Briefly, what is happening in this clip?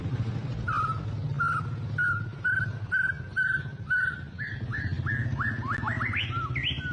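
Albino white-rumped shama (murai batu) singing in clear whistled phrases.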